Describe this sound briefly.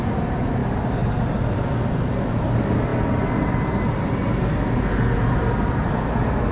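Busy city street: a steady rumble of road traffic and vehicles, with people's voices mixed in.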